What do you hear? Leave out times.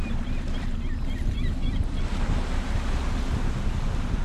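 Wind buffeting the microphone in a steady low rumble over ocean surf.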